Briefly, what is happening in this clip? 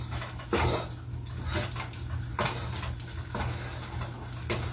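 Yellow plastic spatula stirring and turning spaghetti in a nonstick pot.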